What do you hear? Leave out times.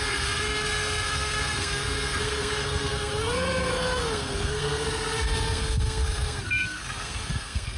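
Twin electric motors and propellers of a radio-controlled floatplane whining as it taxis across snow on its floats.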